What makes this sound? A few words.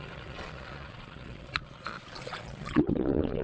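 underwater water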